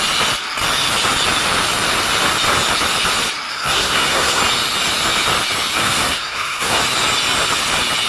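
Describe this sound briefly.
Handheld angle grinder with an abrasive disc grinding the steel bars and joints of a welded window grill, throwing sparks. It runs on continuously.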